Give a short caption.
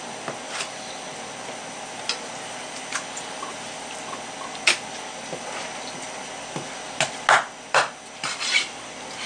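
Knife and hands working on a wooden cutting board while filleting conger eel.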